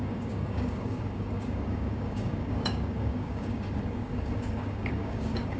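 Pot of Thai sour curry simmering on a stove: a steady low rumble with faint ticks, and two sharp clicks, one about three seconds in and one near the end.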